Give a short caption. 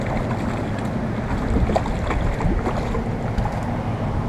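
A hooked fish splashing and thrashing at the water's surface beside a small aluminium boat as it is reeled in, with small clicks and knocks.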